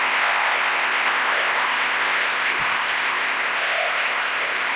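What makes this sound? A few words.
applause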